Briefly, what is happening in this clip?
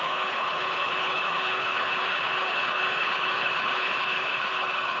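HO scale model diesel locomotives running along the track, a steady whine of motors and wheels on the rails that drifts slightly in pitch.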